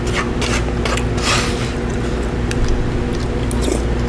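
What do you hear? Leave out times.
Someone eating hot soft-tofu soup from a bowl with a metal spoon: a few short slurps, with small spoon scrapes and ticks against the bowl. A steady low hum runs underneath.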